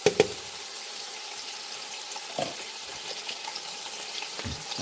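Diced red onions frying in a pot of hot palm oil, a steady sizzling hiss. A few sharp knocks sound over it: two close together just after the start, and more later.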